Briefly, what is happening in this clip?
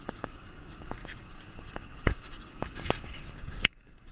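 Mountain bike rolling over rough, patched asphalt: tyre rumble with frequent sharp rattles and clicks from the bike, over a steady hiss of wind.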